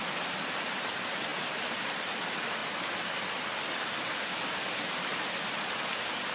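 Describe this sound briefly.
Waterfall: a steady, unbroken rush of falling water, bright and hissy with little deep rumble.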